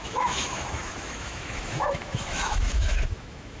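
A few faint, short animal calls, one about half a second in and another about two seconds in, over a quiet background, with a brief low rumble about three seconds in.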